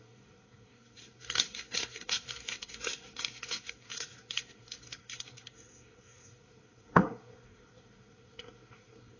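Pepper grinder cracking black pepper: a run of quick, irregular crunching clicks lasting about four seconds, then a single loud knock a moment after they stop.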